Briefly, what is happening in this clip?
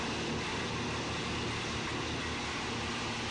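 Trailer-mounted wood chipper running loud and steady under load as pine branches are fed into it and chipped.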